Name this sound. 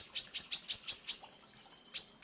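sunbird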